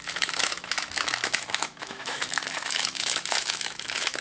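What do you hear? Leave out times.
Thin clear plastic wrapping crinkling and crackling in irregular bursts as it is pulled and peeled off a small cardboard box.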